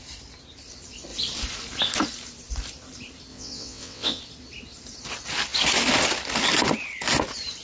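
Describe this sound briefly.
Leafy greens being cut and handled.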